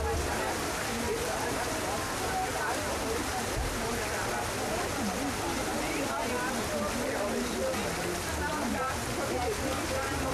rain hitting the plastic roof after thunderstorm
the city, the country & me: july 7, 2012
99 facets of rain
Berlin, Germany, 7 July 2012, ~15:00